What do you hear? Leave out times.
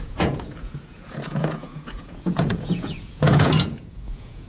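A run of knocks, thuds and clattering as objects are picked up and shifted about.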